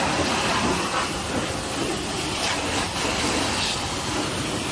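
Pressure washer jet spraying water onto a motorcycle's fairing and fuel tank: a steady, loud hiss.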